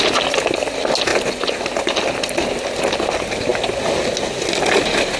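Tyres of a Mitsubishi Pinin crunching slowly over loose river stones, with irregular sharp clicks and knocks as stones shift and strike under the wheel.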